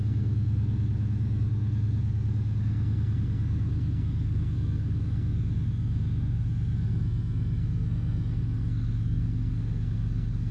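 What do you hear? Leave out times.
Factory Five MK III Cobra replica's V8 engine idling steadily and fast just after a cold start, with the tachometer near 1,500 rpm.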